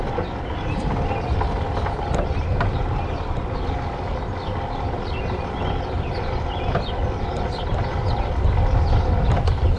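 Bicycle rolling along a concrete path: steady tyre and wind noise with scattered clicks and rattles, the low wind rumble growing louder near the end.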